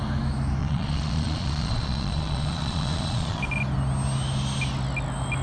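Twin 80 mm electric ducted fans of a Freewing F-14 Tomcat RC jet whining faintly at a distance, the whine bending up and down in pitch, over a low steady hum.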